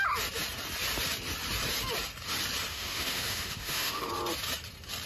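Scuffling and rubbing of two boys wrestling on a trampoline, their feet shuffling and scraping on the mat, opening with a short shout and with brief voice sounds between.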